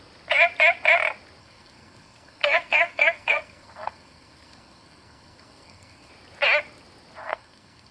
Green House Hostel, Puli Township - Early morning
Frogs chirping, at the Hostel, Early morning
Zoom H2n MS+XY